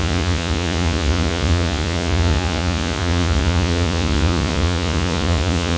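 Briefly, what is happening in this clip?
Water cascading down a stone-wall fountain in a steady, even rush.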